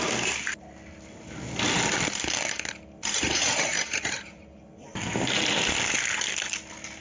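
Small plastic toy cars rolled across a hard table top, their wheels rattling and clicking in four bursts of one to two seconds each.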